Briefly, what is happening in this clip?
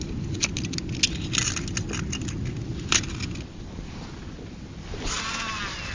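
Clicking and rattling of a plastic tackle box and the metal hooks and rings of a large swimbait as it is taken out and clipped on by hand.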